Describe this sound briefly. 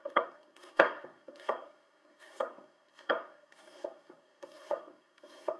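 Santoku kitchen knife slicing a small onion on a wooden cutting board.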